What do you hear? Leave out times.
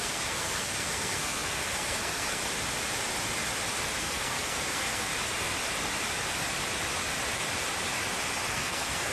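Small mountain waterfall and stream rushing: a steady, even roar of falling water.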